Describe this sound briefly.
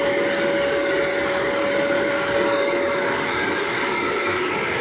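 Bissell ProHeat 2X Revolution Pet Pro upright carpet cleaner running loud and steady as it is pushed over carpet. Its motor gives a steady rushing suction sound with a held hum and a high whine on top.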